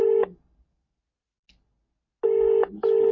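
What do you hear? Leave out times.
British telephone ringback tone heard over a phone on speaker.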